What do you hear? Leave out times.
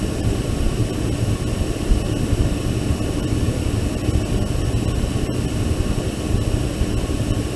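Steady room tone: an even hiss over a low hum, with a few faint steady high whines and no distinct events.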